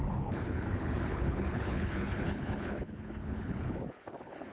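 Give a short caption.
Road and engine noise heard from inside a moving car, a steady dense rush with wind buffeting the microphone.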